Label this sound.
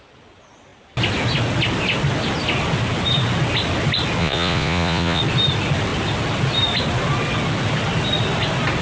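birds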